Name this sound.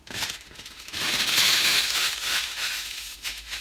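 paper napkin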